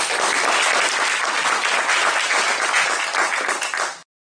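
Audience applauding. The applause cuts off abruptly into total silence a little after four seconds in.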